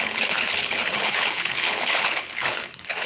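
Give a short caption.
Lay's potato chips being crushed by hand inside their plastic packet.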